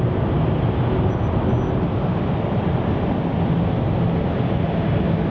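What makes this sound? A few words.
aircraft engine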